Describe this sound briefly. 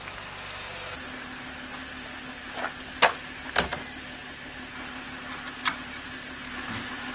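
Scattered clicks, clacks and knocks of plastic traction recovery boards being handled and clipped onto a truck's bed rack, over a steady outdoor hiss.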